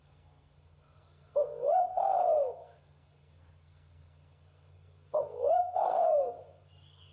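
Spotted dove cooing: two phrases about four seconds apart, each a short rising note running into a longer falling coo.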